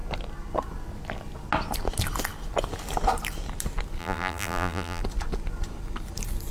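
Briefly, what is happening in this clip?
Close-miked chewing and mouth sounds of eating chocolate crepe cake, a steady run of wet smacks and short clicks.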